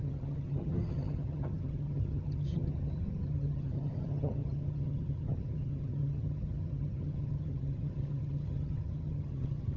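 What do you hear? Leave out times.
Train station platform ambience: a steady low hum, with passengers' footsteps and scattered knocks and thumps.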